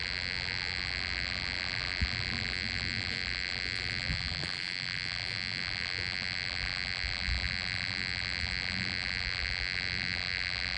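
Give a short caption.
Steady, high-pitched night chorus of insects, continuous and unchanging, over the low rumble of a handheld phone being moved, with a few faint knocks.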